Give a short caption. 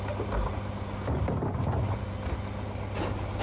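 Mack MR garbage truck's diesel engine idling steadily, while plastic wheeled trash carts are tipped and banged against the rear hopper of its Heil packer body. Bags and trash thud into the hopper.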